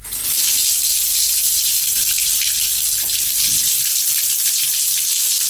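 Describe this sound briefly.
Shower running, water falling and splashing steadily over a person's head.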